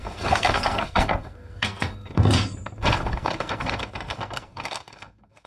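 Foil-lined shopping bag crinkling and rustling in clusters as art supplies are pulled out of it, with a solid thunk about two seconds in as an item is set down on the wooden tabletop. The sound cuts to silence a little over four and a half seconds in.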